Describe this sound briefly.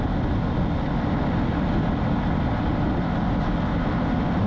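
Motorcycle engine running steadily on the move, under a constant rush of wind and road noise.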